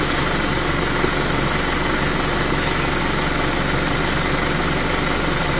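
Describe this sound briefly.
Car engine idling, heard from inside the cabin as a steady hum.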